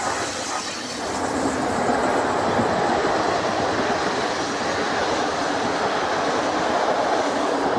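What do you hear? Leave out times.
PKP EP07 electric locomotive sounding its horn.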